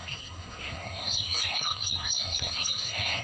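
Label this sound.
animal chirp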